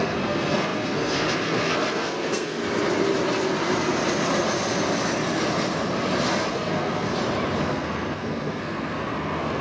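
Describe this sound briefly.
A CRJ-series regional jet's twin rear-mounted jet engines on landing approach, passing low overhead.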